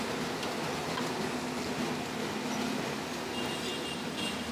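Steady low rumble of a busy street market, with a few light knocks from the wooden chopping block, the clearest right at the start.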